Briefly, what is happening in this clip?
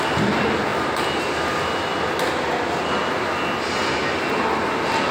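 Steady, fairly loud background noise of a large indoor exhibition hall.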